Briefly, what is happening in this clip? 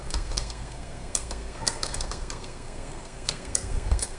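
Computer keyboard typing: faint, irregular keystrokes as a line of code is entered.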